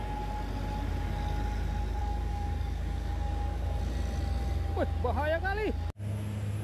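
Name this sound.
truck engine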